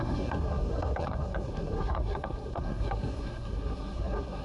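Vintage open-sided Santa Teresa tram running on its track, heard from on board: a low rumble with irregular clattering and rattling of the wheels and the wooden car. It grows a little quieter near the end as the tram slows.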